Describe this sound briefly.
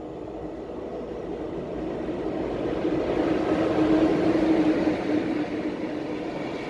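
A PKP Intercity TLK passenger train, an electric locomotive hauling a long rake of coaches, approaching and passing at speed.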